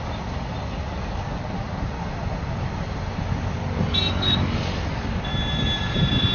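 Loaded freight train of open coal wagons rumbling and clattering past on the track. From about four seconds in, a high steady metallic squeal of the wheels on the rails joins the rumble, loudest near the end.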